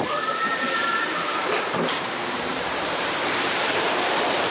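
Wooden ore-car door being unlocked: a latch click, then a metal hinge squeal lasting about a second and a half that ends in a knock. A steady rushing hiss follows and grows louder near the end.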